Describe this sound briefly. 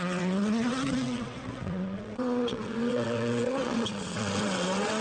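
Rally1 rally cars' turbocharged four-cylinder engines under hard acceleration on gravel. An engine revs up steadily.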